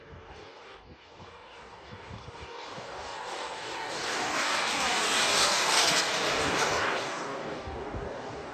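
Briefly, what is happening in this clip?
Single Jetsmunt 250 turbine of an RC model F-22 Raptor jet making two fast passes. The turbine whooshes louder as it approaches.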